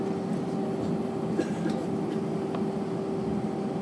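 Steady drone inside the cabin of an Airbus A321-214 airliner taxiing, its CFM56 engines at taxi power, with a constant tone running through it and a few faint clicks.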